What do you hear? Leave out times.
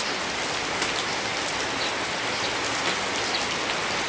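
Steady rain falling on leaves, a continuous hiss dotted with many small drop hits.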